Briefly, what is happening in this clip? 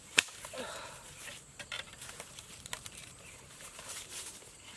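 A campfire of dry sticks being fed and stoked: sharp cracks and snaps of dry wood, several of them, some in quick pairs, between stretches of rustling in dry leaves.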